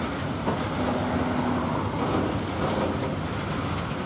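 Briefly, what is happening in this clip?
Freight train of grain hopper wagons rolling past at low speed: a steady rumble of steel wheels on the rails with frequent irregular clicks and knocks.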